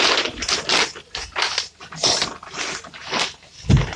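Scuffing and rustling as a child moves about on top of a wooden bunk bed, then one heavy thud about four seconds in as he jumps down and lands on the floor.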